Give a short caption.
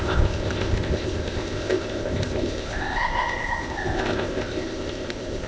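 Wind rushing over the microphone and the rumble of gravel-bike tyres rattling down a rough dirt descent, with scattered clicks and knocks from the bike.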